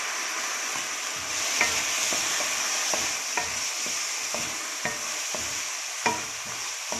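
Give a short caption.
Pork belly, chorizo and onions sizzling in a hot metal wok, just splashed with soy sauce.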